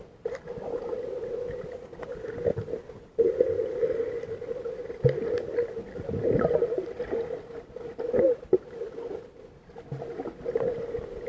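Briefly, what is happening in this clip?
Muffled underwater sound picked up by an action camera in its waterproof housing: a steady hum, with water moving around the case and scattered soft knocks.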